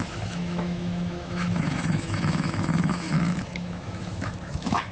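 Chihuahua growling over its food bowl: a low, rough growl in long stretches with short breaks, a guarding growl at mealtime. A short sharp sound near the end, after which it goes quieter.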